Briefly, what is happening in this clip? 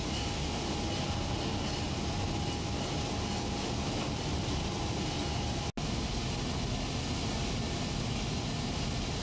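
Steady industrial machinery noise of an electroplating line.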